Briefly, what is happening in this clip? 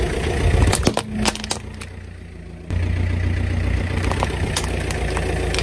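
A car engine running slowly, with its tyre rolling over asphalt. Several sharp cracks and crunches break in as the tyre crushes small plastic objects.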